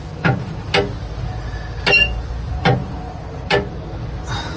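A series of sharp clicks at uneven intervals, roughly one a second, over a low steady hum.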